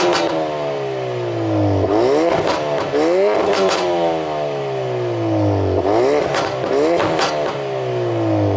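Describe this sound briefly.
Ford Focus RS's 2.3-litre turbocharged four-cylinder engine.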